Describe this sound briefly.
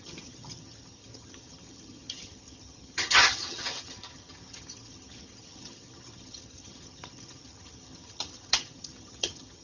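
Eggs being cracked open over an iron kadhai: a few sharp knocks.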